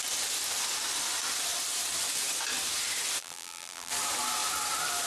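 Pieces of cake dough deep-frying in hot oil in a pan, giving a steady sizzle, with a few light clicks as a slotted spoon lifts them out.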